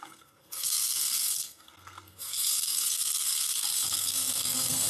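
Water from a bathroom basin mixer tap running into the sink, switched on and off at its bare, newly fitted valve cartridge stem. The flow starts under a second in, stops cleanly about a second later, then starts again and keeps running. Each stop is complete, a sign that the new cartridge now shuts the water off fully.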